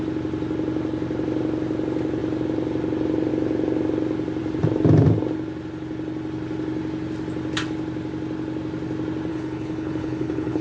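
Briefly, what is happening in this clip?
LG Twin Wash Mini's drum spinning at speed, clothes plastered to its wall in a spin: a steady motor hum.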